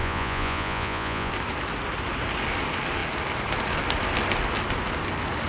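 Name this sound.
background noise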